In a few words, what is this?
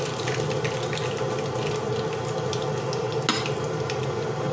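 frying chicken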